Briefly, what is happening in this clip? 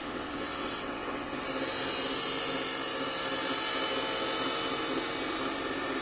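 A beading and parting tool cuts a bead into a spindle spinning on a wood lathe, giving a continuous hissing, scraping cut.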